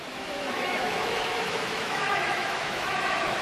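Steady rushing of running water and pumps in an indoor penguin exhibit, with faint voices of other visitors underneath.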